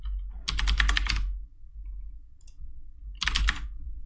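Computer keyboard keys clacking in three quick bursts of several presses each, over a steady low hum.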